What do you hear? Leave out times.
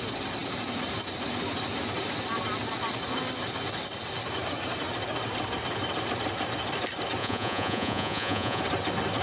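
Metal lathe turning a truck spring trunnion saddle seat.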